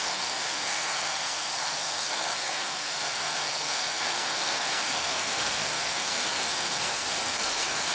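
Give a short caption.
Tenya Cut50 air plasma cutter cutting through a 10 mm steel flat bar: a steady, unbroken hiss of the plasma arc and its air stream.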